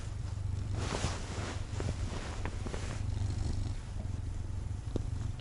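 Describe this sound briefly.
Domestic cat purring steadily while it is rubbed.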